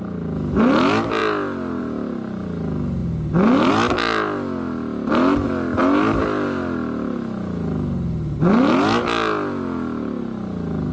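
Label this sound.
car engine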